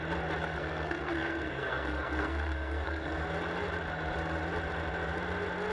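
Superstox race car's engine heard on board, running steadily at moderate revs. The pitch holds level and rises slightly near the end.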